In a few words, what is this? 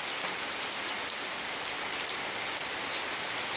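rain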